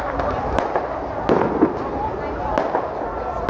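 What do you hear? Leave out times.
Firecrackers going off one at a time: about a dozen single sharp bangs at irregular intervals, over the voices of a crowd.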